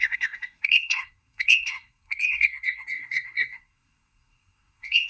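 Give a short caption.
Male cockatiel singing: short chirps and long warbling phrases with a fast trill, separated by brief pauses.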